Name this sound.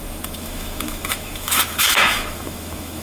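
knife cutting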